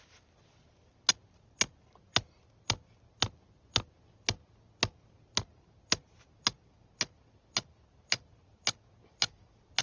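A hammer striking the top of a steel rebar stake, driving it into the ground: about eighteen sharp, evenly spaced blows, roughly two a second, starting about a second in.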